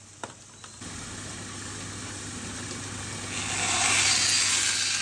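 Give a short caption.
Band saw running with a steady motor hum, its blade cutting through animal horn in three passes.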